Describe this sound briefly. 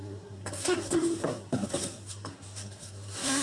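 Metal chimney flue pipe knocking and scraping against a board template as it is handled and turned.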